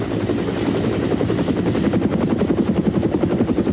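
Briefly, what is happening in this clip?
Sikorsky HRS helicopter coming in to land, its rotor beating in a rapid, even chop over the engine's drone.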